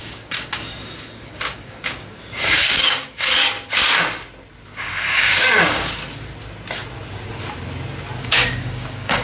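A ratchet wrench clicking in several short bursts as bolts are loosened on an automatic transmission being dismantled, followed by a few sharp metal clinks near the end.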